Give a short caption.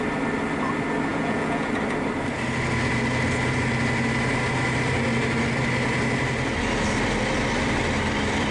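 John Deere tractor's diesel engine heard from inside the cab while driving.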